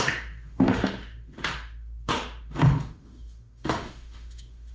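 Small wooden axe-handle wedges clacking and knocking against each other and the box as they are sorted through by hand, about seven sharp knocks spaced under a second apart.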